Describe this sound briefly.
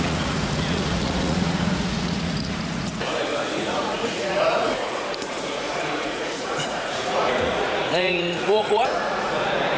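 People talking in a large garage.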